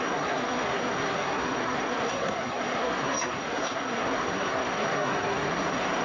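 Steady rushing noise in an MD-80 airliner's cockpit on descent, the constant hiss of air and engines in flight. A few faint clicks come about halfway through.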